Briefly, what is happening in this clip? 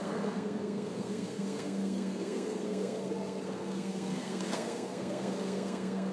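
Jet ski engine running steadily under throttle, driving a flyboard's water jet through its hose.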